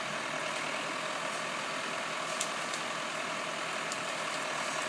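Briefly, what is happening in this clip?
Valtra 6200 tractor's diesel engine running steadily under light load while it powers the crane hydraulics of a Hypro 555 harvester head.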